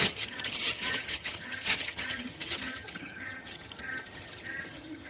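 Soft, short clucks from chickens, repeated about twice a second. A sharp crinkling rustle comes at the start and again about one and a half seconds in.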